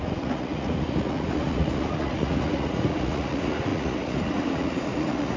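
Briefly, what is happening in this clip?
JR Kyushu 787-series electric train (the black "36ぷらす3" set) passing close by.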